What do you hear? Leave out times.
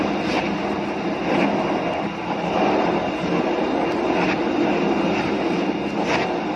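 Train running along the track: a steady rumble of wheels on rails.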